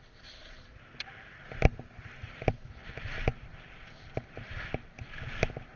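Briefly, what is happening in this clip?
Skis scraping over packed snow on a mogul run, the hiss swelling and fading with each turn, with sharp knocks as the skis and poles strike the bumps.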